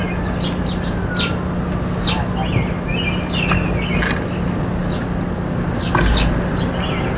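Small birds chirping in short, repeated calls, over a steady low hum, with a few sharp clicks.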